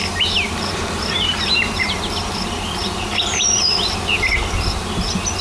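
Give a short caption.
Honeybees buzzing around an open hive.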